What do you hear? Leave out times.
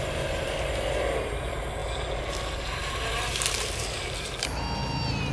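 1/14-scale RC hydraulic wheel loader running as it crawls over rough dirt.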